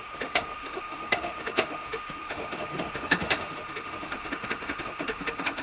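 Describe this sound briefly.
Wheel bearing being pressed out of a steering knuckle: a faint steady whine with many small irregular metal clicks and ticks.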